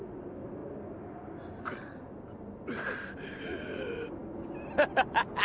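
Anime soundtrack: a low steady drone, with a character's short strained cry and a breathy gasp in the middle. About four and a half seconds in, a fast run of sharp pulses starts, about six a second.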